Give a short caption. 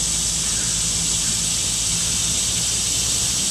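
Outdoor insect chorus: a steady high-pitched drone with a faint low hum underneath.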